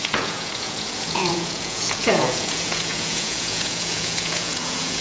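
Sliced mushrooms sizzling steadily in hot oil with curry leaves and garlic in an electric frying pan.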